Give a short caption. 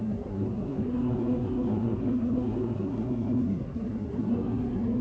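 Howling autumn wind: a low rushing noise with a howling tone that wavers up and down slightly in pitch.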